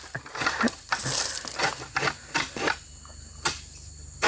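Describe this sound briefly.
Long-pole harvesting sickle (egrek) cutting at an oil palm's frond and fruit-bunch stalks up in the crown: a run of sharp strokes.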